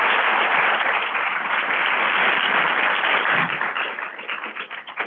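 Audience applauding, the clapping thinning and dying away over the last couple of seconds.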